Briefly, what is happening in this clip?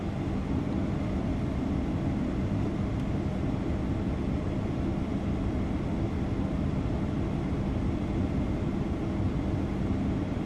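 Steady in-flight cabin noise of a Boeing 737-800 heard from a window seat: an even rush of air and engine drone with a steady low hum, unchanging throughout.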